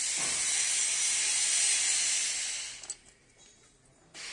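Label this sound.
hiss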